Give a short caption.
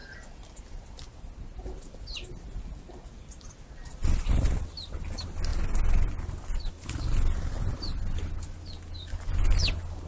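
Scattered short, high bird chirps over a low rumble that rises and falls in gusts, with a few louder bumps.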